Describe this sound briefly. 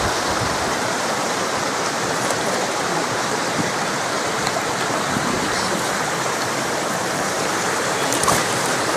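Steady rush of running water from Gunnerside Beck, a fast moorland stream.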